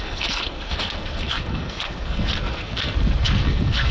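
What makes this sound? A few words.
footsteps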